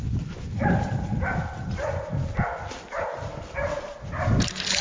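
Heavy rhythmic panting, about one breath every half second, over thudding footsteps, with a short burst of rustling near the end.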